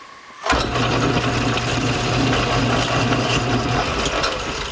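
Small metal lathe switched on about a second in and running with a steady hum and gear noise from the headstock, then switched off and spinning down near the end.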